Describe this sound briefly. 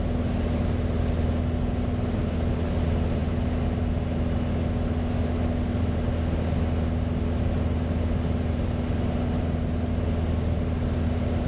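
Steady cabin drone of a Piper Cherokee 180G in flight: its four-cylinder Lycoming O-360 engine and propeller running at an even cruise setting, heard from inside the cockpit.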